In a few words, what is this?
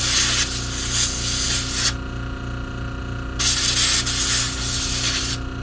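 compressed air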